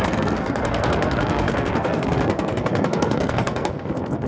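Rapid, sustained automatic gunfire, typical of the AH-1Z Viper's 20 mm three-barrel rotary cannon firing a long burst, over the steady rumble of the helicopter.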